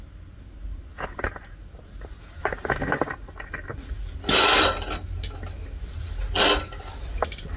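Small objects being handled: scattered light clicks and taps, with two short rubbing swishes, about four and a half and six and a half seconds in.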